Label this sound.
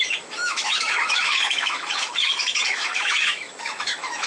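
budgerigar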